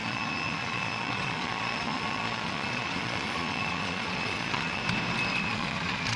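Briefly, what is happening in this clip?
HO scale model freight train running on the layout: a low rolling rumble of wheels on track with a steady high whine from a model locomotive.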